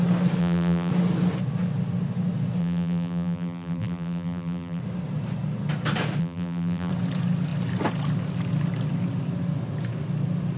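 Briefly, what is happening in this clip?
Water splashing and pouring over a steady low hum, with a few sharp knocks.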